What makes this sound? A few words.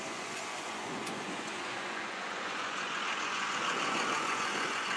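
excavator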